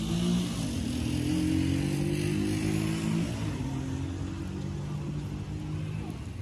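A motor vehicle engine revving, its pitch stepping up and down through several short held notes, strongest for about four seconds and then easing off, over steady street traffic noise.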